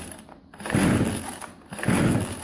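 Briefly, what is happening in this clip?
Chinese 52cc two-stroke chainsaw being pull-started.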